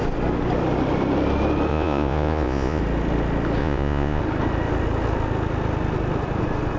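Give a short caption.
Honda Biz step-through motorcycle's small single-cylinder four-stroke engine running while riding along in traffic, mixed with steady wind rush on the microphone.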